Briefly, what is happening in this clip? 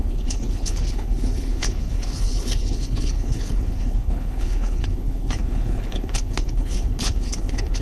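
Thin clear plastic card sleeves crinkling and rustling as trading cards are slid into them, with many small scattered clicks over a steady low hum.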